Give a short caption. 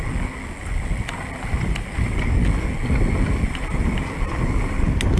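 Wind rumbling on a chest-mounted camera's microphone during a fast downhill ride.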